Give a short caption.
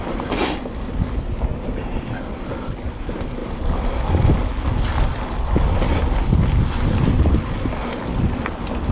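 Mountain bike ridden along dirt singletrack: steady wind rushing over the action camera's microphone with tyre and bike noise underneath, broken by a few sharp clicks and rattles.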